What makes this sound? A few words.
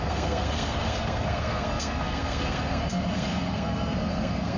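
freight train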